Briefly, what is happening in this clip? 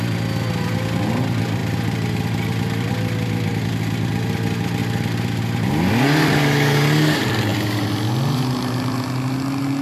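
Snowmobile engines: a turbocharged Yamaha Apex snowmobile climbs the hill.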